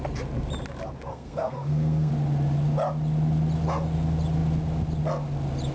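A small dog barking four times, about a second or so apart, over the steady low hum of the car's engine, which grows louder about two seconds in.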